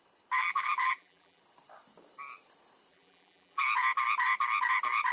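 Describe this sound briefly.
Green treefrogs calling in two recordings.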